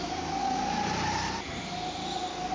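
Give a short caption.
A go-kart lapping an indoor track: its motor whine rises and falls in pitch as it speeds up and slows through the corners, with tyre squeal at the turns.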